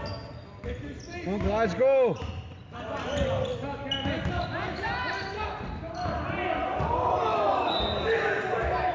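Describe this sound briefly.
Basketball game in a large echoing sports hall: the ball bouncing on the court, sneakers squeaking, and players and spectators shouting.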